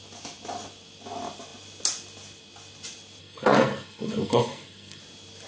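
Hands handling a cardboard phone box and the plastic-wrapped phone in its tray: faint scrapes and clicks, with a sudden louder handling noise about three and a half seconds in and a few smaller ones just after.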